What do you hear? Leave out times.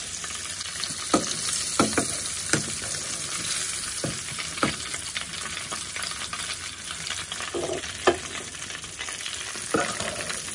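Battered chicken pieces sizzling in hot oil in a frying pan: a steady hiss of frying.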